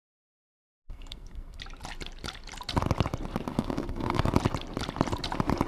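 Wet ASMR mouth sounds: a fast, dense run of soft lip and tongue clicks close to the microphone, starting about half a second in, thickening about two and a half seconds in, and cutting off suddenly just before the end.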